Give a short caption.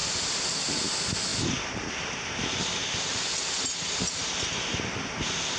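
Steady rushing hiss of falling water from a waterfall.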